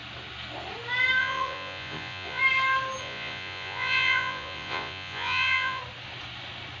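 Newborn border collie puppies crying: four high, thin whining squeals, about one every second and a half, each rising a little in pitch and then holding.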